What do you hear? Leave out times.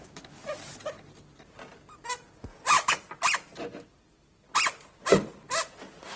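Squeaky, animal-like nonsense vocalising from small puppet creatures, in short bending calls.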